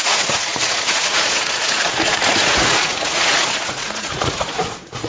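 Tissue paper and clear plastic wrap rustling and crinkling as hands pull them apart to unwrap a package, a dense crackle that dies down about four and a half seconds in.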